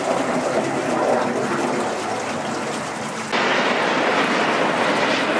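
Jet aircraft passing overhead, a steady rushing engine noise. About three seconds in it jumps abruptly to a louder, brighter rush as a formation of three jets passes.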